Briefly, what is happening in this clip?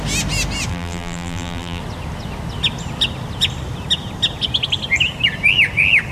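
Northern mockingbird singing a long, varied run of phrases, repeating each note several times before switching to a new one.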